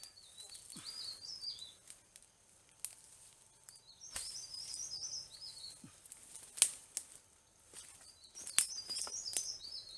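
A small songbird sings three quick, high warbling phrases a few seconds apart, over a few sharp knocks and handling noises as a wooden pole is pushed upright into the ground.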